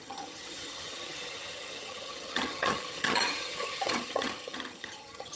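Sliced tomatoes sizzling softly in hot oil in an aluminium pressure cooker. From about two seconds in, a wooden spatula stirs them, with several sharp knocks against the pot.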